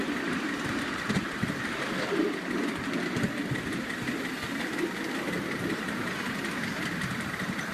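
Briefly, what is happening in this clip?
Miniature ride-on live-steam locomotive and its riding car running along garden track: a steady running noise with irregular clicks from the wheels on the rails.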